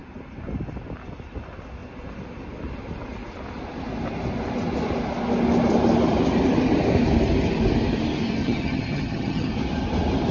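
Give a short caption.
Class 218 diesel-hydraulic locomotive hauling passenger coaches past at close range.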